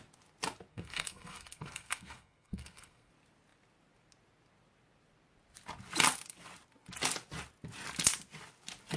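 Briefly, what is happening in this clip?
Crunchy slime with small beads mixed in, kneaded, squeezed and pressed by hand, giving rapid crackling clicks and pops.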